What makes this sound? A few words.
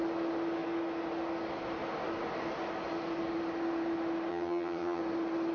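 jet engine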